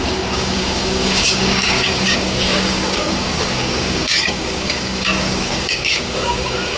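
Metal spoon clinking and tapping against plates while food is served: scattered sharp clicks, some in quick pairs, over a steady low hum.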